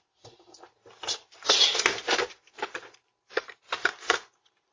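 Irregular clattering and rustling as a baby stroller is handled and pushed out over a doorstep, in short bursts that stop shortly before the end.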